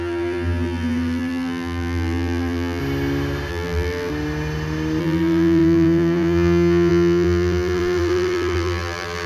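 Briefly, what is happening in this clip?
Car engine and quad-tip exhaust under full load on a chassis dyno.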